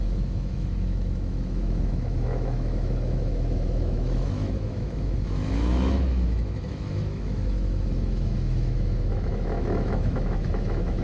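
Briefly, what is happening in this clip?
Belite ultralight's Hirth F23 50 hp two-stroke twin engine driving its Warp Drive propeller, with a steady drone whose pitch rises and falls several times with power changes.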